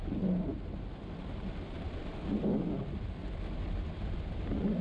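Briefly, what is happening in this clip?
Heavy rain drumming on a car's roof and windshield, heard from inside the cabin, over a low rumble.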